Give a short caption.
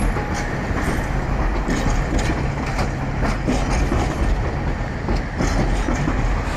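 Hiroshima Electric Railway 3700-series articulated tram rolling past at close range, a steady rumble with its wheels clacking repeatedly over the track.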